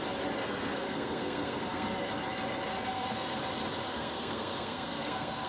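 Plastic bag-making machine running steadily, set to about 200 bags a minute: a continuous mechanical hiss and hum with a few faint steady tones.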